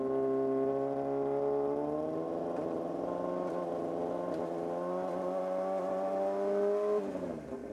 Silverstone Circuit, Towcester, UK - day of champions 2013 ... pit lane walkabout ...
day of champions 2013 ... silverstone ... pit lane walkabout ... rode lavaliers clipped to hat to ls 11 ...
England, United Kingdom, 29 August